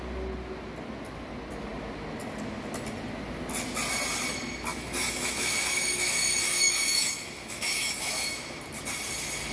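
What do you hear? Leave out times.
Transport for Wales Class 197 diesel multiple unit running under power as it passes close and draws away, its diesel engines giving a steady low rumble.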